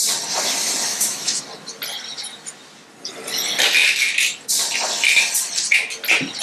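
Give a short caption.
Small bottles and jars in a bathroom medicine cabinet being moved and handled.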